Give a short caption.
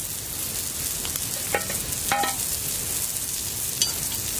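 Hamburg steak patty sizzling steadily on a thick 4.5 mm iron griddle over a wood fire, with a few light scrapes of the metal tongs and turner against the plate.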